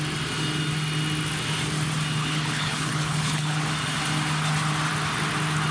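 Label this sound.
combine harvester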